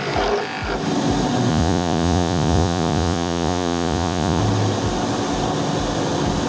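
Electric motor of a homemade mortising machine running steadily, turning a drill chuck and mortising bit. In the first second the bit is still cutting into the wooden workpiece, after which the motor runs free with a steady hum.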